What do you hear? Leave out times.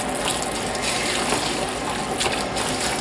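Wooden spoon stirring a thick, wet mixture of ground beef, beans and sour cream in a stainless steel pot, a steady wet squelching hiss.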